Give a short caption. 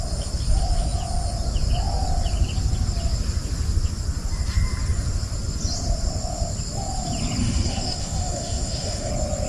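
Outdoor ambience.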